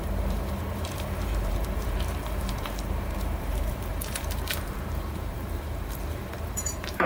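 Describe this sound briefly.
Soft scraping and squelching as ground red pepper purée is poured from a glass and scraped into a glass bowl of flour with a silicone spatula.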